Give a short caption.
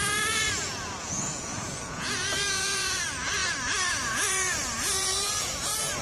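1/8-scale RC racing cars' motors whining at high pitch, revving up and falling off again and again as they run the track, several rising and falling tones overlapping.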